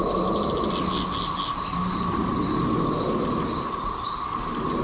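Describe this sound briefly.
Insects chirping steadily.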